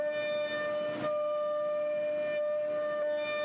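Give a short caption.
A 5-horsepower CNC router spindle whining steadily at a high pitch as it mills an orthotic blank.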